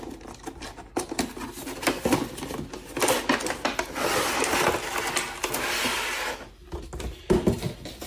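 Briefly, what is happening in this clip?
Cardboard product box being handled and opened: taps and clicks of the flap.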